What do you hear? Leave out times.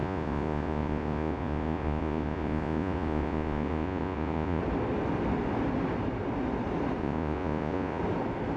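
An electric locomotive and its passenger coaches rolling past at low speed, with a steady loud rumble of wheels on rail.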